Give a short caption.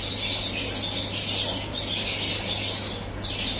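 Many small birds chirping continuously in a dense, overlapping chorus, over a steady low hum.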